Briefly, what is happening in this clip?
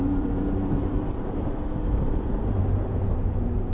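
Triumph Tiger motorcycle running steadily along the road, heard from a helmet-mounted camera: a low engine hum under wind and road noise.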